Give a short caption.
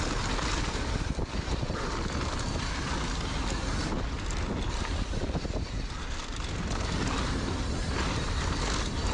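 Wind rushing and buffeting over a camera microphone on a mountain bike riding fast downhill in gusty wind, with a few knocks from the bike over bumps in the trail.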